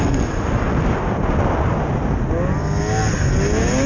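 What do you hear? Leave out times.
1999 Arctic Cat ZR500 snowmobile's two-stroke engine running under way, revving up and easing off several times and holding steady high revs in between.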